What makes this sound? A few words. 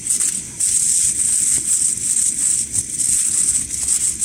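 plastic wrapper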